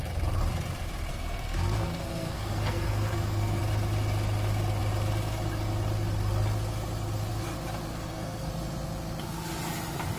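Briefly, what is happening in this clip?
Diesel engine of a JCB 3DX backhoe loader running under hydraulic load as the backhoe arm digs and lifts soil.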